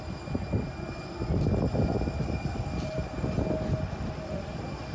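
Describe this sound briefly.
Siemens S200 SF light rail train running past at street level.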